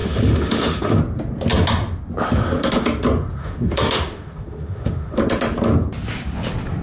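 Irregular metallic clicks and clanks from the chain hoist of a boat lift and its hanging chain being worked, thinning out after about six seconds.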